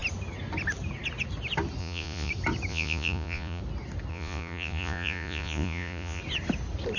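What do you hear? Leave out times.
A small flock of young hens making soft, rapid chirping clucks as they peck at a leafy green held out to them.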